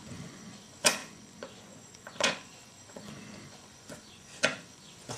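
Small hard-plastic Kinder Surprise toy parts clicking and tapping against a wooden tabletop as a figure is fitted onto its base: about six short, sharp clicks at uneven gaps, the loudest about a second in.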